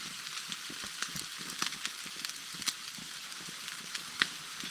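Ribeye steak sizzling in a cast-iron frying pan: a steady sizzle with several sharp pops of spitting fat.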